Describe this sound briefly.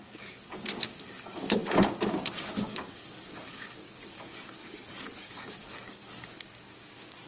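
Light metallic clicks, scrapes and knocks as the knurled collet-closing wheel of a lathe collet chuck is turned by hand to loosen the collet around the threaded bolt.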